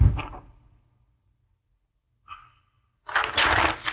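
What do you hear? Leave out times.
Sheets of paper rustling as they are handled and flipped through, in two bursts.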